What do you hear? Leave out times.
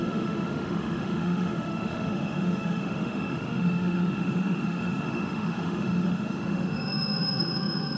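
Busan Metro Line 3 train braking into a station and coming to a stop, heard inside the car.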